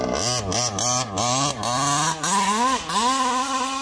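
Two-stroke petrol engine of a 1/5-scale HPI Baja 5T RC truck revving up and down in quick throttle blips as it pulls away. About three seconds in it settles into a steadier, higher-pitched run as the truck drives off.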